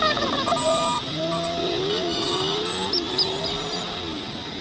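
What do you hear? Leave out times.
Road traffic heard from a motorcycle riding in slow city traffic: engine sounds rising and falling in pitch.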